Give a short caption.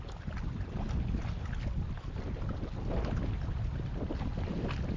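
Wind buffeting the microphone on an open bass boat, gusting up and down, with small waves slapping the hull.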